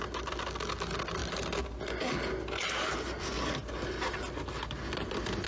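Scissors snipping through patterned scrapbook paper along curved petal outlines, a run of faint short snips, with the sheet rustling as it is turned and handled.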